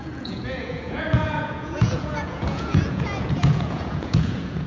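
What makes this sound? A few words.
basketball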